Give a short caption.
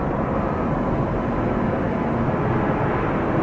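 Steady rumble of airplanes in the background, slowly growing louder.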